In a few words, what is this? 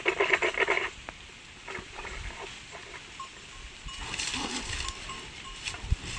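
livestock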